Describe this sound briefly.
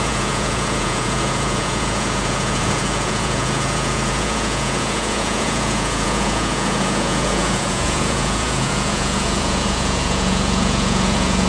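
Timberking B-20 portable band sawmill running steadily under power, its engine driving the band blade as the saw head travels along a walnut log.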